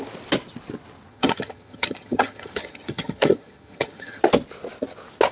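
Irregular sharp wooden knocks and clacks, about nine in all, as small cut-off strips of decking board are knocked loose and tossed aside.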